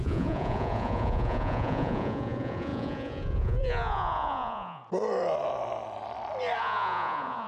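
The Predator creature's roar from the film: a long, rough growl over a low rumble. Then, from about three and a half seconds in, two men imitate it, with three loud yells that each slide down in pitch.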